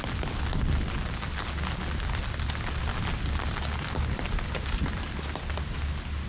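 Rain falling, with scattered drops tapping sharply and irregularly close by, over a steady low rumble.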